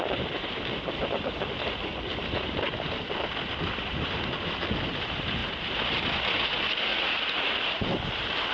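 Wind rushing over the microphone of a camera carried by a moving skier, with the steady hiss and scraping of skis sliding over packed snow.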